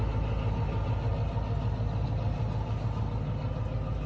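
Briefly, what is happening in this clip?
An engine idling steadily, a low rumble that does not change.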